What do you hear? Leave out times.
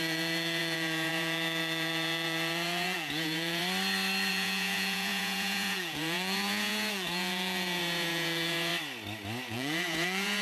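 Husqvarna 272XP two-stroke chainsaw running at high revs while cutting into the base of a tree trunk. The engine note sags a little under load and the revs drop away and climb back several times as the throttle is let off and opened again.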